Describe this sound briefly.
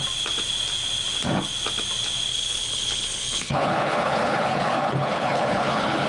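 Handheld propane torch: gas hissing from the open valve with a thin high whistle and a couple of clicks.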